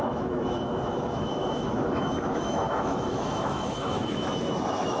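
Electric ducted fan of a 90mm EDF model F-16 jet whining in flight: a thin high tone that rises slightly and then falls away near the end, over a steady rushing noise.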